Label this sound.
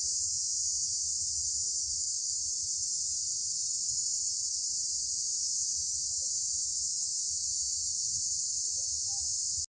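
insects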